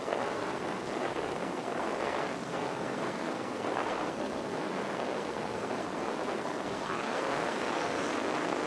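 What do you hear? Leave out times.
Steady rushing hiss with no motor tone on the RC plane's FPV audio, swelling faintly a few times.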